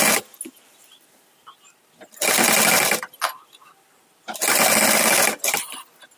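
Sewing machine running in three short bursts with pauses between. The first stops just after the start, and the next two last about a second each, as it stitches lace onto fabric over a frill.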